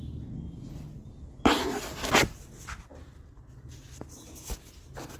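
Handling noise on a phone's microphone as the phone is moved: a loud rubbing, scraping burst lasting under a second, about one and a half seconds in, followed by a couple of faint knocks, over a low steady hum.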